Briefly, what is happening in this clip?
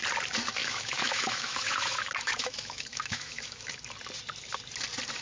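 Hands crumbling soft sand-cement lumps into a basin of water: gritty crumbs trickling and dropping into the water, with small crackles, splashes and sloshing as the hands work in it.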